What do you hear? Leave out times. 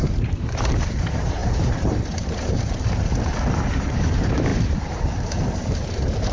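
Wind buffeting an action camera's microphone over the rumble of a Giant Reign 1 full-suspension mountain bike's tyres rolling fast on a dirt and gravel trail. Sharp rattles and knocks from the bike over rough ground are scattered through it.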